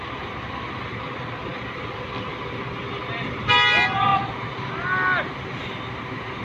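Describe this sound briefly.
Heavy diesel forklift engines running steadily while lifting and carrying a large power transformer.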